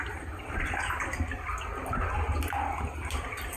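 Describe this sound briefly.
Wading through thigh-deep water in a flooded mine adit: water sloshing and splashing around the legs in an irregular run of strokes, with scattered drips.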